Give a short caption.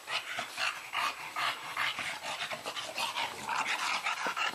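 Bulldog puppies panting and growling in play as they romp together in snow, a rapid, continuous run of short sounds that swells and fades.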